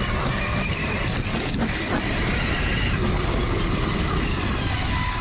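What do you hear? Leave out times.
Arrma RC truck's electric motor and drivetrain whining, the pitch rising and falling with the throttle, over a rush of tyre and ground noise picked up by a camera mounted on the truck.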